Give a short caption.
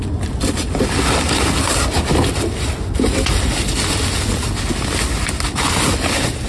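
Bubble wrap and a cardboard box rustling and crinkling as a portable power station is unpacked by hand.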